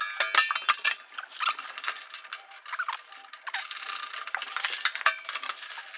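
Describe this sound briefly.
Steel bolts and hand tools clicking and clinking as the hydraulic tank's mounting-strap hardware is fitted and tightened.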